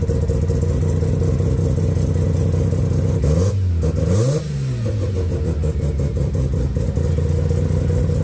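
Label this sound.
car engine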